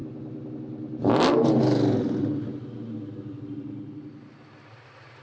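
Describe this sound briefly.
2003 Mustang SVT Cobra's Whipple-supercharged 4.6-litre DOHC V8 idling and being free-revved through long-tube headers, an X-pipe and a Borla Stinger cat-back exhaust.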